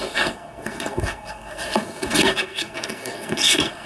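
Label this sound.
cardboard box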